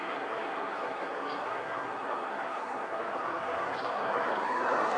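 Amtrak passenger train receding, its rumble a steady noisy wash that fades off down the line. Two faint short high chirps come about one and a half and four seconds in.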